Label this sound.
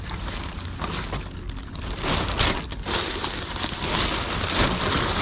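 plastic bag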